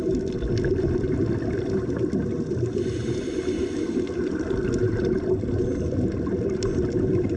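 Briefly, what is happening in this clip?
Underwater sound.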